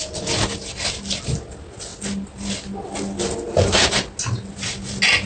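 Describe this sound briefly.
Hands kneading flour dough in a clay bowl: irregular soft squishing and pressing strokes, with a few louder slaps of the dough.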